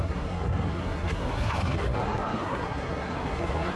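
Wind buffeting the microphone with a steady low rumble, over faint water sounds from the pool.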